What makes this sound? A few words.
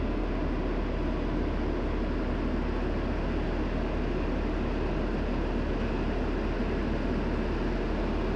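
road roller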